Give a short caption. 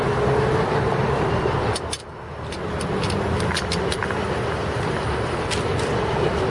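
City street traffic: cars and trucks running past, a steady rumble of engines and tyres.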